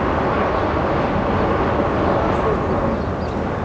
lisbon, goethe institut - garden, construction work
recorded in the garden of goethe institut, workers fixing a roof. various sounds of construction works in this part of the city
Lisbon, Portugal, 30 June 2010